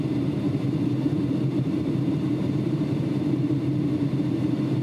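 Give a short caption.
Cabin noise inside a Boeing 757 airliner in flight, descending toward landing: a steady low drone of engines and airflow with a faint high, even whine over it.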